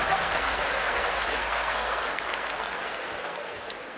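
Large arena audience applauding, the applause dying away gradually.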